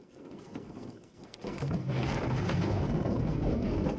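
Water running from a garden hose into large plastic drinking-water bottles, a steady rushing, rumbling splash that starts about two seconds in.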